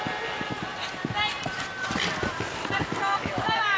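A horse's hooves striking the sand arena at a canter, a run of irregular thuds through the second half, the loudest a little after two seconds in. Faint voices can be heard in the background.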